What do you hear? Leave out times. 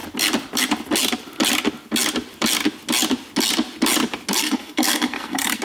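Hand screwdriver driving screws into a plastic snowmobile glovebox extension.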